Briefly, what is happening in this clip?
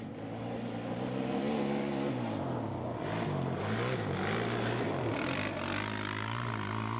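Arctic Cat DVX 400 quad's single-cylinder four-stroke engine being ridden hard, its pitch repeatedly falling and climbing again as the throttle is cut and reopened through the corners.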